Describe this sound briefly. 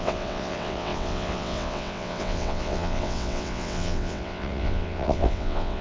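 Jeep Wrangler Unlimited's 3.6-litre V6 running low and steady as the Jeep crawls slowly past over rocks, its 33-inch tyres crunching over stones, with a few sharp cracks from rocks underneath.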